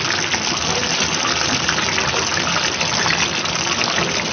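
Chicken curry simmering in a steel pot on a gas stove: a quiet, steady bubbling hiss with faint ticks.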